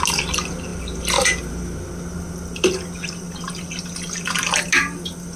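Water poured in a thin stream from a steel jug into a pan of liquid kadhi batter, heard as a handful of short, faint plops and splashes.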